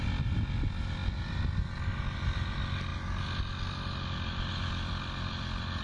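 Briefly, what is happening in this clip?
Small petrol engine of a backpack power sprayer running steadily while spraying, its note growing fainter as the sprayer is carried away.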